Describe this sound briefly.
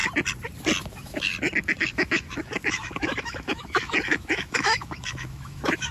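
Mallard ducks quacking in a flock, in runs of rapid calls that come and go.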